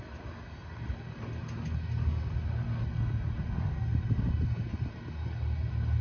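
Steel-wheeled covered hopper cars of a freight train rolling past, a low rumble of wheels on rail with scattered clicks, growing louder over the last few seconds.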